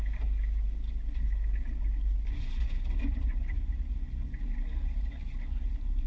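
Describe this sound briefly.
Steady low rumble of a small aluminium fishing boat's outboard motor running, with wind buffeting the microphone.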